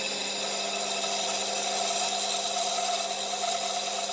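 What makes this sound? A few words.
band saw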